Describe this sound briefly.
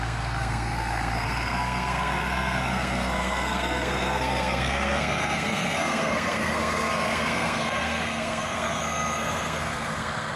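Farm tractor's diesel engine running steadily under load while pulling a tillage implement, growing louder as it draws near.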